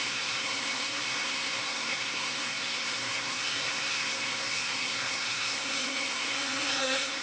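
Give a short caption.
Electric countertop blender running, blending a thin liquid batter of eggs, oil, sugar and lemon juice.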